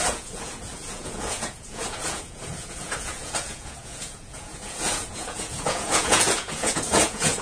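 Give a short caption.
Backpack zipper being zipped and unzipped, with fabric rustling as the bag is handled and packed.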